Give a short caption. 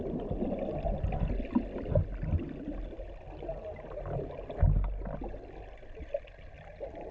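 Steady rushing and gurgling of water flowing through a fish-ladder pool, recorded underwater by a GoPro in its housing, with a low rumble.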